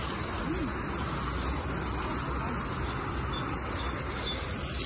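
Steady outdoor background noise, with a few faint bird chirps.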